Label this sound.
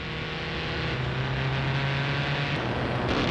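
engine sound effect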